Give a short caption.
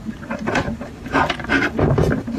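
Handling noise: irregular clicks, knocks and rubbing as objects are moved about and the phone is held close.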